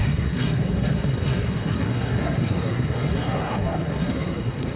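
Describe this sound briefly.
Roadside traffic noise, a steady low rumble of passing vehicles, with indistinct voices in the background.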